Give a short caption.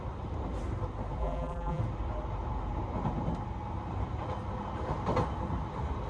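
JR East E721-series electric train heard from inside the carriage while running: a steady rumble of wheels on rail with irregular clicks and knocks throughout.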